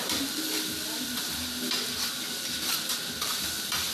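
Food sizzling on a hot teppanyaki griddle while two metal spatulas scrape and chop through it, with a few sharp clacks of steel on the steel plate.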